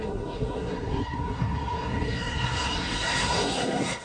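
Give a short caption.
Electric RC jet making a fast pass.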